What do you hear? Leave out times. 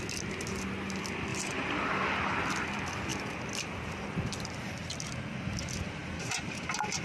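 Cast net being handled as small fish are picked out of it: the mesh rustles and its lead sinkers clink.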